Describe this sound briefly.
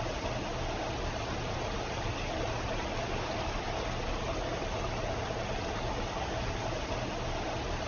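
Water falling and splashing down a rock wall, a steady unbroken rush.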